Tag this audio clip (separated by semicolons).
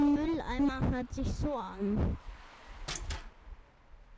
clack; can; garbage-can